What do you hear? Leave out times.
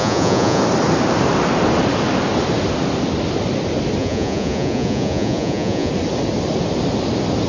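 Ocean surf breaking and washing up a sandy beach.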